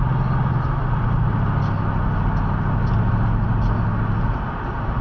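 Mercedes CLK 55 AMG's V8 engine heard from inside the cabin under way at speed, a loud steady drone with road noise, which eases off about four seconds in.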